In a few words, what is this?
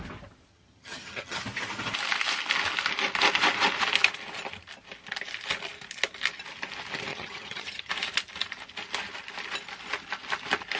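plastic bag, microwave oven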